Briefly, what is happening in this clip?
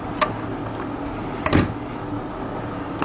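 A plastic Lego model being handled.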